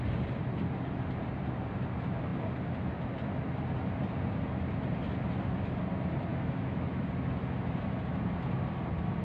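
Bus engine and tyre and road noise at highway speed, heard inside a moving coach: a steady low hum under an even rushing noise.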